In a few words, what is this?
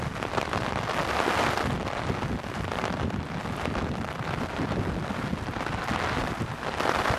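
rain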